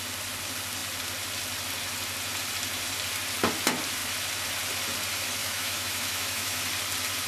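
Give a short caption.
Vegetable and pork stir-fry sizzling steadily in a frying pan.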